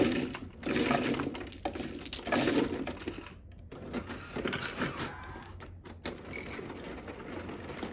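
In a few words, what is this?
mahjong table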